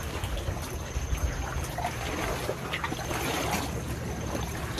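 Water trickling and splashing around a paddled sea canoe, with a paddle dipping every second or so, over a low steady rumble.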